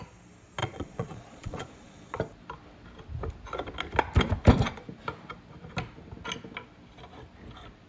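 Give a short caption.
Scattered metallic clicks and taps as the corroded housing of an old electric air blower is handled and probed with a metal rod.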